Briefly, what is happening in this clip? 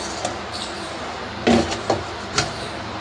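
Kitchen utensils being handled: a handful of light clinks and knocks from a plate, a spoon and a steel mixer-grinder jar being moved.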